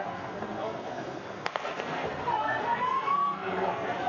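Starting gun fires once with a sharp crack about one and a half seconds in, sending off a men's 110 m hurdles heat. Spectators' voices and a rising shout follow.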